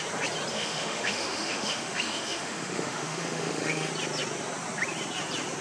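Short, high chirping calls, several a second, some rising and some arching, over a steady outdoor hiss.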